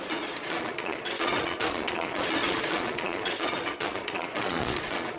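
Dense, rapid clatter of metallic clicks and knocks, coming thick and uneven throughout.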